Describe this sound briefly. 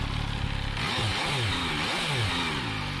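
MV Agusta Dragster 800 Rosso's three-cylinder engine idling in neutral.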